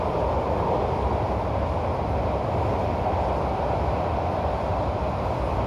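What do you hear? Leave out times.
MTR Tung Chung line A-train EMU running at speed, heard from inside the car: a steady rumble of wheels on rail and running gear.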